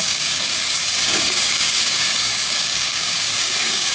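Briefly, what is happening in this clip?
Coated chicken pieces deep-frying in a wide steel pan of hot oil over a wood fire, a steady sizzle, with a few light knocks of the ladle as the pieces are stirred.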